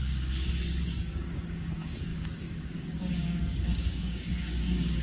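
Claas Jaguar 960 self-propelled forage harvester picking up and chopping a grass swath, engine and chopper running steadily under load, with a New Holland tractor running alongside pulling the silage trailer. A low, even drone with a hiss above it, easing a little midway and then building again.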